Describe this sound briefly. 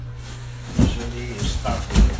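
Large cardboard box being handled and folded into shape: irregular knocks, flaps bending and cardboard rubbing, with a few louder thumps, over a steady low hum.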